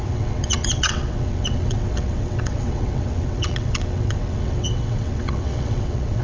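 Dry-erase marker squeaking and ticking against a plexiglass sheet in short drawing strokes: a small cluster about half a second in, then scattered single squeaks. A steady low hum runs underneath.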